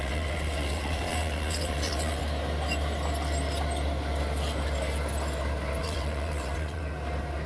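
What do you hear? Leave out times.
Mini bulldozer at work: its engine runs steadily with a strong low drone, under a high, whining tone that slowly rises and falls.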